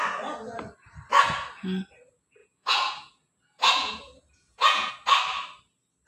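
A dog barking repeatedly: about eight short barks, irregularly spaced roughly a second apart.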